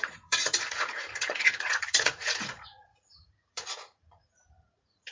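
Metal spatula and ladle stirring green mussels in a large metal wok: the utensils scrape the pan and the shells clatter against each other, busy for about the first three seconds, then one short scrape near four seconds.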